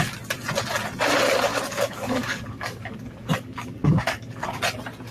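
Children scuffling and rustling as they take paper egg cutouts off a painted board: a run of light clicks and scrapes, a stretch of rustling about a second in, and a single thump about three and a half seconds in.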